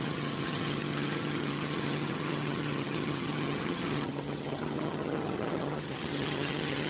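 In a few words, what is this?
engine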